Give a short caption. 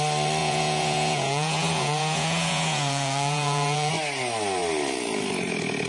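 Stihl MS 382 two-stroke chainsaw running at high speed after a no-start fault was fixed.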